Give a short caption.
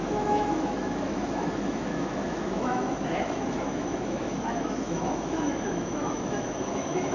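Railway station platform ambience beside a standing sleeper train.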